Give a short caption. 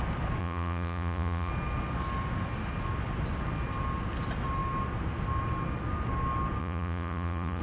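Warning beeper of an autonomous 2000 Chevrolet Blazer sounding a steady repeating beep, the signal that the vehicle is in run mode under self-driving control, over the low hum of its engine and tyres.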